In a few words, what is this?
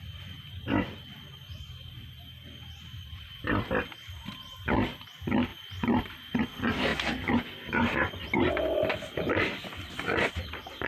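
pig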